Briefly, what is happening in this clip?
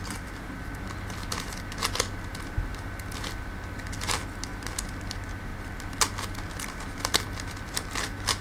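A Shengshou kilominx twisty puzzle turned by hand: irregular clicks and clacks of its plastic faces turning, often several in quick succession, with a faint steady hum and high tone underneath.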